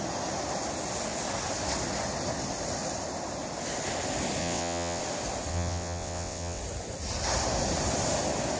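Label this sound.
ocean waves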